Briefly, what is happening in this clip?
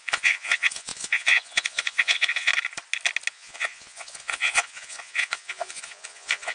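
Stanley knife whittling a small block of wood by hand: a fast, uneven run of short scraping cuts and sharp clicks as shavings come off.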